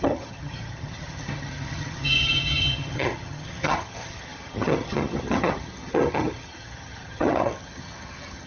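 Irregular wooden knocks and taps as a painted wooden sewing-machine base box is turned over and set down on the floor, about seven in all, the loudest near the start and near the end. A brief horn toot sounds about two seconds in, over a steady low rumble.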